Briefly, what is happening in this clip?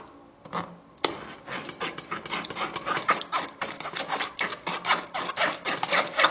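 A spoon scraping and rubbing persimmon pulp through a fine-mesh metal sieve.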